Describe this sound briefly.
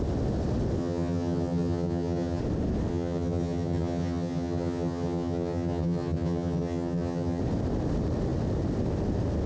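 Nieuport 23 C-1 biplane's engine and propeller running at full take-off power, heard from the open cockpit through the take-off run and lift-off. The noise is loud and steady throughout.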